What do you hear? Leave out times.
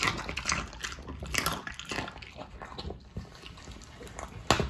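Pit bull chewing raw chicken heads: wet smacking and crunching of bone and gristle as irregular crackling clicks.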